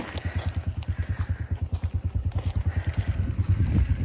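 Small single-cylinder motorbike engine running nearby with a quick, even low putter that grows louder near the end.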